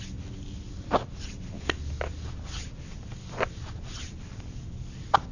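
Hands kneading and pressing the muscles of a bare lower back, heard as a few short, soft clicks and taps at irregular intervals over a faint hiss.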